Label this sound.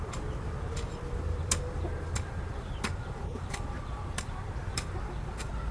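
tapping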